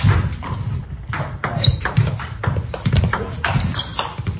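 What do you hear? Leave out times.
Celluloid-type table tennis ball clicking in quick succession off rubber-faced bats and the tabletop during a rally, with more clicks from play on other tables in the hall.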